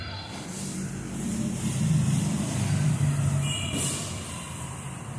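A low, steady, engine-like hum that swells through the middle, with a brief high squeak about three and a half seconds in.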